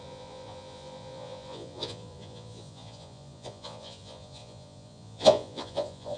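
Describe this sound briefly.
HP LaserJet CP1025 color laser printer's mechanism running.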